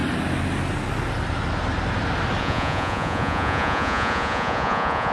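Steady engine and tyre noise of a car driving on a city street, heard from inside the car through a dashboard camera's microphone.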